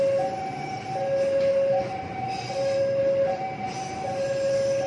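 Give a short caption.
Freight train of container-laden flatcars rolling past with steady wheel-and-rail rumble.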